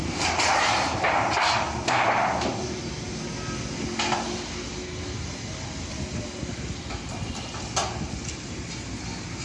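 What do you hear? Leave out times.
Metal clanks and rattles from a satellite dish's steel stand rods and the dish being handled during assembly.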